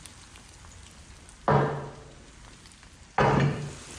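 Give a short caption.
A large aluminium pan of fish knocking down onto a stovetop: three sharp clanks.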